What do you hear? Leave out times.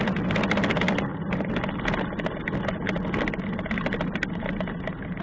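Mountain bike rolling fast over a gravel dirt road, heard through a camera mounted on the bike next to the front wheel: a loud, steady rumble with constant rattling and clicking from the bumps.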